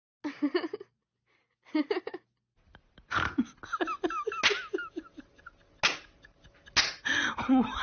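A woman laughing hard in bursts, with a few sharp clicks in between.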